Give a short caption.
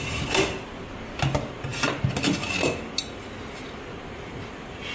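Metal pressure cooker lid being worked loose and lifted off, with a series of sharp clicks and clinks.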